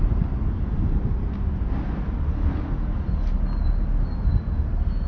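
Steady low outdoor rumble, with a couple of faint clicks and a faint thin high tone about halfway through.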